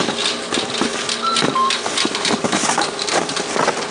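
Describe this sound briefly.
Chairlift machinery running.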